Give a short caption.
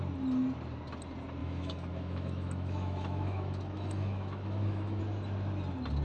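Caterpillar 730C articulated dump truck's diesel engine running under load, heard from inside the cab.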